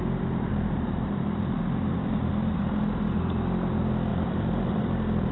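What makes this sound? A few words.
motorcycle engine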